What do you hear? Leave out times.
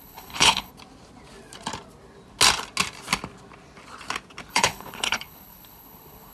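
Plastic DVD case being handled, opened and shut: irregular sharp clicks and snaps of the case's hinge and latch.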